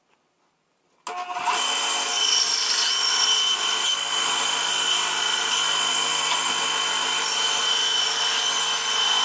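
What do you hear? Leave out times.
Benchtop band saw running and cutting a small block of wood: a steady motor hum with a high whine.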